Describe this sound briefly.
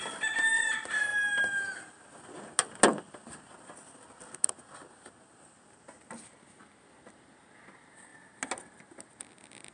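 A rooster crowing.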